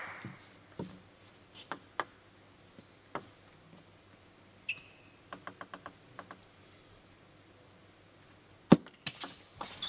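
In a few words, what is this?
table tennis ball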